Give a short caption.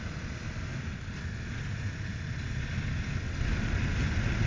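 Honda CBR250R's single-cylinder engine pulling away and accelerating.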